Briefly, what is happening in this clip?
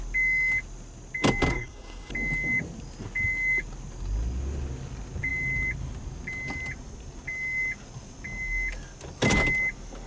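Inside a 2010 Honda Ridgeline's cabin: a low vehicle rumble and a few sharp clunks.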